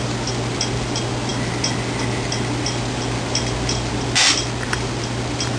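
Steady, rapid ticking, about three ticks a second, over a low, steady hum. One short, loud noise comes about four and a half seconds in.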